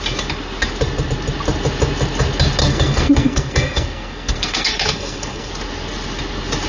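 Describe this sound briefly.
Silicone-coated whisk beating thick choux pastry dough in a stainless steel saucepan: a quick, uneven run of taps and scrapes against the pan as the flour is cooked out of the paste.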